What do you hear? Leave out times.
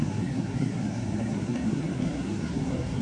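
Steady low engine drone of an approaching cement carrier.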